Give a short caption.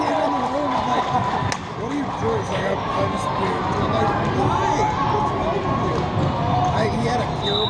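Sounds of a youth basketball game in an echoing gym: a basketball bouncing on the hardwood court, mixed with the chatter and calls of players and spectators.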